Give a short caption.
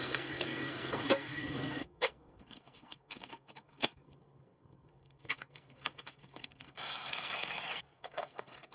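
Cardboard box and packaging being opened and handled, with scattered rustles and knocks.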